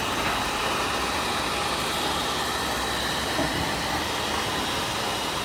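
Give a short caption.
Steady rushing noise of pet grooming dryers running.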